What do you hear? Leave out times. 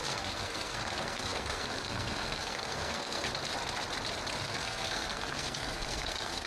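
Heavy rain falling steadily on leaves, ground and puddles.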